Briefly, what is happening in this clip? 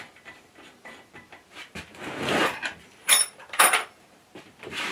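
Irregular knocks, clatters and scrapes of hands-on workshop handling: wooden support blocks being moved on the bench and parts being fitted to a lathe headstock.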